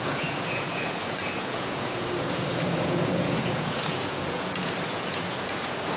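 A few faint, scattered clicks from a stainless-steel braided hose and its AN fitting being handled, over steady background hiss.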